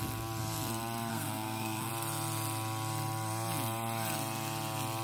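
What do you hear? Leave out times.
Backpack brush cutter's small petrol engine running steadily at high speed while cutting grass, its pitch dipping briefly and recovering a few times.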